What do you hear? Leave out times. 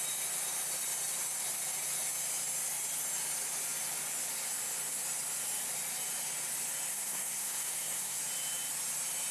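Wood-Mizer LT40 band sawmill running steadily: its engine hums under the band blade sawing through a reclaimed Douglas fir piling.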